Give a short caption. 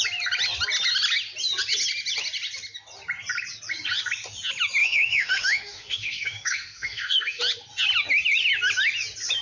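Several songbirds chirping and whistling together in a dense, continuous chorus of overlapping short calls and sweeping phrases.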